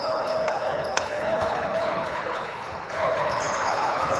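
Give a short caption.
Basketball game sounds echoing in a large gymnasium: a ball bouncing on the hardwood court, short high sneaker squeaks, and indistinct shouting and chatter from players and spectators.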